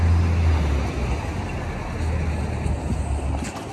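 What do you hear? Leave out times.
City street traffic: a steady wash of passing cars, buses and trucks.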